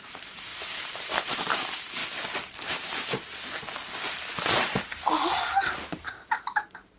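Bubble wrap and plastic packaging crinkling and crackling as it is pulled off and handled, dying down near the end.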